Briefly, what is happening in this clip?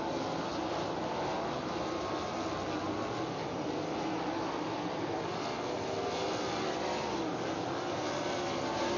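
A field of 360 non-wing sprint cars racing on a dirt oval: several V8 engines running hard at once, a loud, steady mix of overlapping engine notes whose pitches waver up and down as the cars pass.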